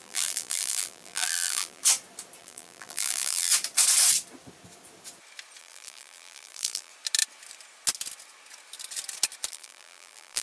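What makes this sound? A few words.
cordless drill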